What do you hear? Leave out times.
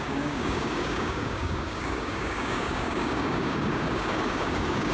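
Small ocean waves breaking and washing up on a sandy beach.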